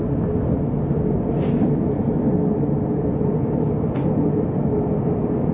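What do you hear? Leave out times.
Helsinki city tram running, heard from inside the car: a steady rumble of wheels on the rails with scattered clicks and rattles.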